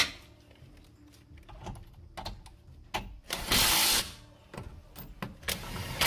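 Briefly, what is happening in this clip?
Cordless impact driver hammering in two bursts.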